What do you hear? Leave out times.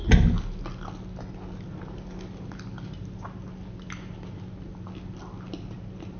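Close-miked eating sounds: chewing and biting into samosa and chole bhature, with scattered wet mouth clicks over a steady low hum.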